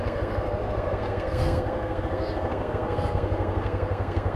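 Motorcycle engine running steadily at low speed, its exhaust giving an even, rapid low pulsing beat.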